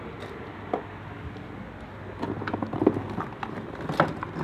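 Steady low hum, then from about two seconds in a run of irregular small clicks and knocks from hands handling things on a desk, the loudest one near the end.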